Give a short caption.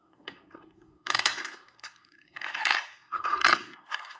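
Plastic balls of a VTech Marble Rush marble run rolling and clattering through plastic track and spiral funnels.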